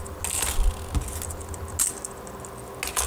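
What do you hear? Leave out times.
Mini metal keychain folding knives being handled: their split key rings jangle and the metal parts clink and click in scattered sharp ticks, over a low, uneven rumble of handling noise.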